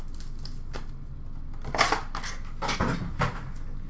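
Cardboard trading-card box and foil packs being handled on a glass counter: light scratchy rustles and small taps, with one louder rustle about halfway through.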